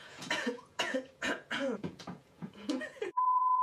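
Short bursts of a person's voice making sounds without words, then, about three seconds in, a loud steady single-pitch beep: the test tone that goes with TV colour bars.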